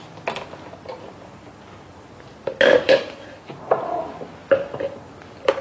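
Homemade vinegar and baking-soda cleaner being poured from a mixing container into a spray bottle: a few clinks and knocks of the containers, the loudest about two and a half seconds in, with short glugs of the liquid.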